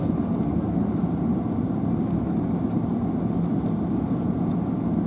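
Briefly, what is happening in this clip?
Cabin noise of a Boeing 777-300ER taxiing, its GE90 turbofans at low taxi thrust: a steady low hum with faint steady whine tones above it.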